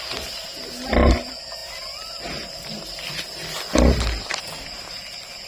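A nursing sow grunting: two short, low grunts, about half a second in and again about three and a half seconds in, while her newborn piglets suckle.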